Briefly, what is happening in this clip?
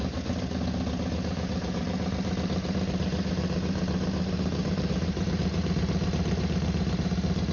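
Freshly built 1950 Harley-Davidson Panhead overhead-valve V-twin engine running at idle on its first test run.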